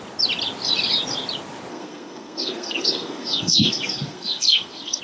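Small songbirds singing: several quick runs of high chirping notes over a faint background hiss, with one brief low thud about four seconds in.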